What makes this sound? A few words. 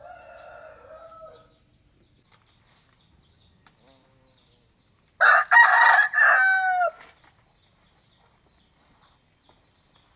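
rooster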